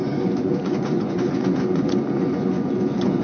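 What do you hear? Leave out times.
Airbus A320 cabin noise while taxiing: the jet engines' steady hum at taxi power, with a steady tone running through it and occasional light clicks and rattles.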